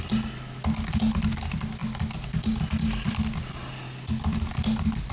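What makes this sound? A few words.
computer keyboard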